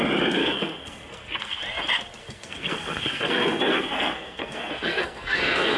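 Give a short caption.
Team Corally Kronos XTR RC truggy on 6S, its 1650kV Hobbywing brushless motor whining up in pitch in three hard bursts of acceleration. With each burst the tyres scrabble and skid over gravel and dirt.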